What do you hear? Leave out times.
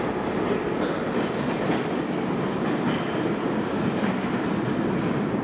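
R46 subway train pulling out of the station, its traction motors whining higher as it accelerates, with steady wheel-on-rail rumble and clatter.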